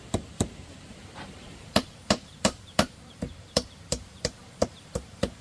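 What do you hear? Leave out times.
Wooden-handled hammer striking nails, fastening plastic mesh to the coop's wooden frame.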